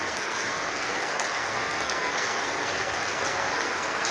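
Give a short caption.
Heavy rain falling steadily on a corrugated sheet roof, with fine drop ticks throughout.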